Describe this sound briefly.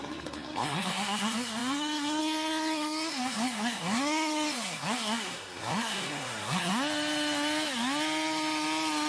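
Large chainsaw cutting into the base of a big tree trunk during felling.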